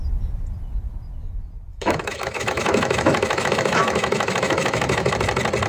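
Black USHA household sewing machine running, a fast, even needle clatter that starts about one and a half seconds in. Before it, only a faint low rumble.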